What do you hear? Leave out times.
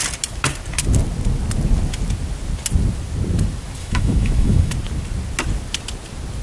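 Shock-corded tent pole sections clicking and clinking together as the pole is unfolded and assembled.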